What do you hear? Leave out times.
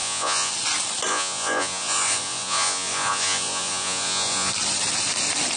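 Metal spatula scraping and clinking against a wok while stir-frying minced beef with holy basil, over a steady sizzle. The clinks come at irregular intervals.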